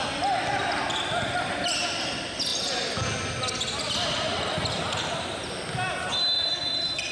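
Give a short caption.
Indoor basketball play: a basketball bouncing on a hardwood gym floor, with sneakers squeaking briefly and players' voices, all echoing in a large gym.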